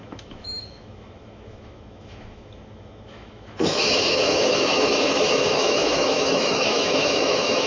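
Instant Pot Duo Crisp pressure cooker releasing steam: a short beep about a second in, then a sudden, steady hiss of steam venting from the release valve starting just before four seconds in. It is letting off the remaining pressure so the lid can be opened.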